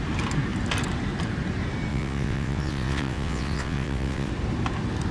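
Steady low outdoor rumble, with a few faint high chirps and ticks over it.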